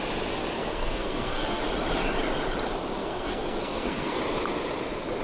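Spinning fishing reel cranked steadily, winding in a crab snare that feels heavy on the line, over the steady wash of surf breaking on the beach.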